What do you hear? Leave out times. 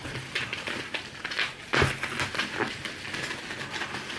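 Rummaging in a cardboard shipping box of glass hot sauce bottles: irregular rustling and crinkling of packing material.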